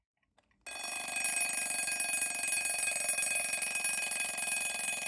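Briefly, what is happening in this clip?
Mechanical alarm clock ticking faintly and quickly.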